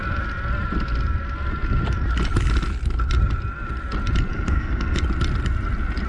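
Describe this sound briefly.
A bike riding over a rutted dirt track.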